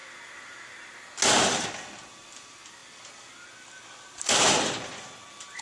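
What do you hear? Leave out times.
A metal broom handle being swung and whacked against something.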